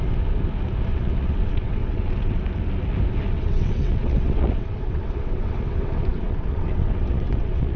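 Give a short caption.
Steady rolling rumble and wind noise of a bicycle riding along a paved bike path.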